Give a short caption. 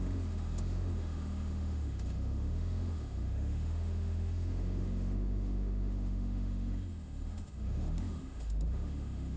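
Polaris RZR side-by-side's engine heard from inside its cab, revving up and down over and over as the throttle is worked.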